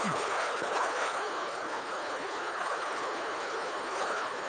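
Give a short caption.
Rushing whitewater of a steep, continuous Class IV–V creek, heard from a kayak in the rapids through a helmet camera and sped up to double speed, with short knocks now and then.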